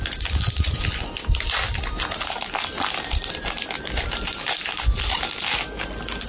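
Foil Pokémon card booster pack wrapper crinkling as hands tear it open and pull it off the cards, in a quick run of short, sharp crinkles.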